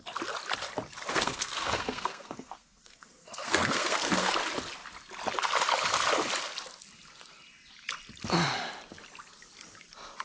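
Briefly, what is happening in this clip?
A hooked largemouth bass splashing and thrashing at the surface while it is reeled in beside a kayak. The splashing comes in several separate bursts, with quieter water between them.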